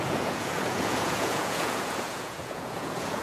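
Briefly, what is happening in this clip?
Small waves washing onto a sandy beach, a steady rushing hiss that swells and ebbs a little, with some wind.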